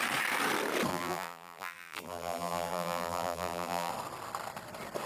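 Skateboard wheels rolling over pavement, with a short quieter gap and one sharp clack of the board about two seconds in, then rolling again.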